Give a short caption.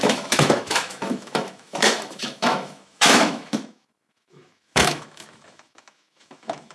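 Plastic food tubs, mushrooms and grapes falling out of a fridge and hitting the floor in a quick run of thuds and clatters.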